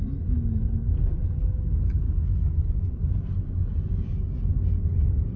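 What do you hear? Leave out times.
Car in motion heard from inside the cabin: a steady low rumble of engine and road noise.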